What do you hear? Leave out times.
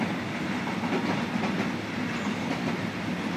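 ICE high-speed trainset passing on the station tracks, its wheels rumbling and clacking over the rail joints.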